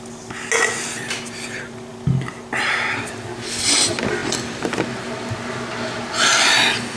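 A person breathing hard and sniffing after gulping fizzy soda, in several separate breathy bursts, the strongest about three and a half and six and a half seconds in. There is a sharp knock about half a second in.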